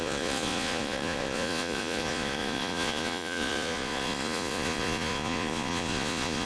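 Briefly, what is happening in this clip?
A CSX freight train's open-top gondola cars rolling past close by: steel wheels rumbling and clacking over the rails, with a steady squealing tone from the wheels on the rail.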